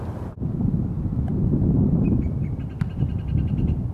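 Wind buffeting the camera microphone, a heavy low rumble that swells in the middle, with one sharp knock about three seconds in.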